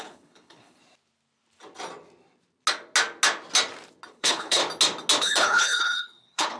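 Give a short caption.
A hammer knocking steel cross pieces into place against a trailer's steel frame.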